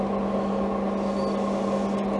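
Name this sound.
arc welder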